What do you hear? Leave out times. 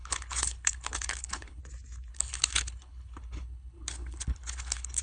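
Foil wrapper of a Panini Prestige football card pack being torn open and crinkled.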